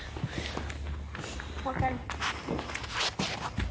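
A horse's hooves striking soft arena footing, a muffled step about every half second.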